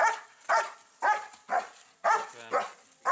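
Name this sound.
dog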